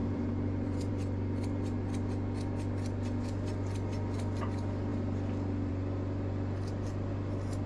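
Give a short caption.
Grooming shears snipping through a dog's coat in quick runs of crisp clicks, over a steady low machine hum that is the loudest sound throughout.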